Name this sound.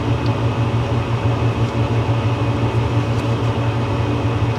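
mechanical hum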